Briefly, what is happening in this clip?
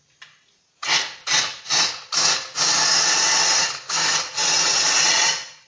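Hand-held immersion blender puréeing cooked vegetable and chicken soup in an aluminium pot. It starts with about four short pulses.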